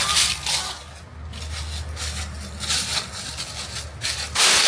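Footsteps crunching through a thick layer of dry fallen leaves, an irregular series of steps that is quieter in the middle and grows louder near the end.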